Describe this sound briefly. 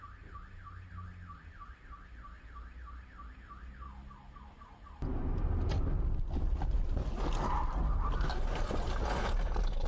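Car alarm siren sounding.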